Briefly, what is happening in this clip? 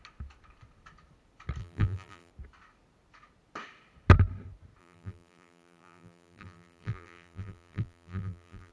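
Scattered sharp knocks and thumps at irregular intervals.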